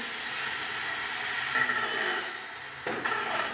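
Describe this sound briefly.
Small handheld electric circular saw cutting through plywood, opening the centre panel of a cabinet door.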